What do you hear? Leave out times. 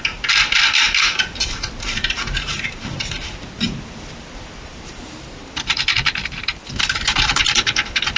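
Hard 3D-printed plastic parts of an airsoft rifle stock being handled and pressed together.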